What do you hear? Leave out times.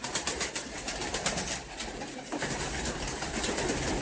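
Domestic pigeons in a small loft flapping and fluttering their wings as they are stirred off their shelves, with cooing among them.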